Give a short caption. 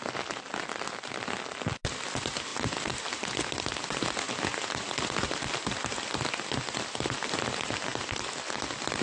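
Rain falling, with many individual drops striking close by as sharp ticks over a steady hiss.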